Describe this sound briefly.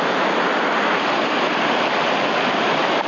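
Fast-flowing mountain river rushing over rocks close by, a steady loud rush of water, swollen with high water.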